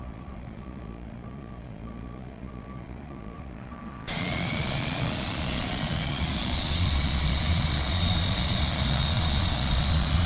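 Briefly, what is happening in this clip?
A faint distant jet rumble with a vehicle's reversing alarm beeping steadily.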